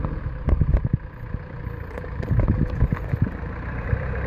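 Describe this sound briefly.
Engine of an old Nissan Pathfinder 4x4 working at low speed as it crawls over deep ruts on a dirt track, with scattered knocks and clicks.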